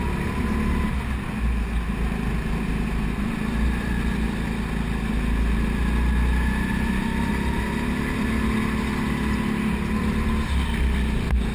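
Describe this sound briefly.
Go-kart engine heard onboard at racing speed, its pitch rising along the straights and falling into the corners, over and over.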